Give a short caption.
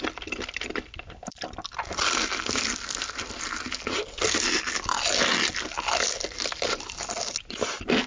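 Close-miked crunching and chewing of crispy honey-glazed fried chicken.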